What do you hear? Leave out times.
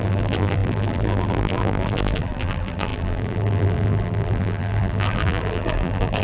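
Mini excavator's engine running steadily while its bucket digs into lawn sod and soil, with repeated sharp cracks and scrapes as the bucket teeth break through the ground.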